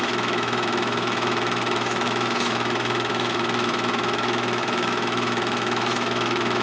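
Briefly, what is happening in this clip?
Film projector running: a steady mechanical whirr with a constant hum.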